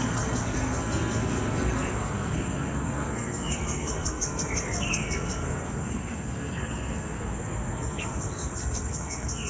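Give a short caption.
Evening outdoor ambience: a steady high-pitched insect drone, with scattered short bird chirps and several bursts of rapid ticking trills, over a low background rumble.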